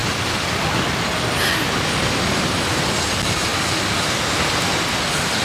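A steady rush of wind buffeting the onboard camera's microphone as the SlingShot ride capsule swings on its bungee cords.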